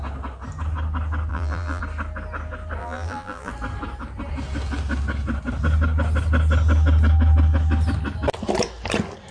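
Mother dog in labour panting rapidly and evenly, over a low steady hum. A few sharp knocks come near the end.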